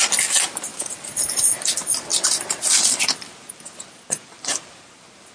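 Foil booster-pack wrapper crinkling and rustling in the hands as the pack is opened, a run of short crackly bursts over about three seconds, then a few faint ticks.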